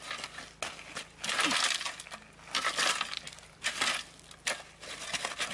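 Pebbles and gravel crunching and clinking in a series of short uneven bursts as a person shuffles about and shifts a small petrol water pump on stony ground; the pump's engine is not running.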